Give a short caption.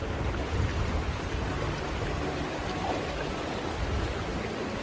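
Shallow river water rushing and splashing over stones, heard close to the surface.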